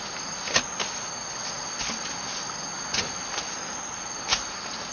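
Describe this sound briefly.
Insects chirring in a steady, high-pitched drone.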